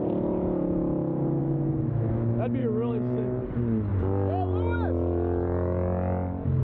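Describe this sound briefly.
High-performance cars accelerating hard away one after another, starting with a Lamborghini Aventador, their engines revving up and dropping back as they shift gears, pitch climbing and falling again and again.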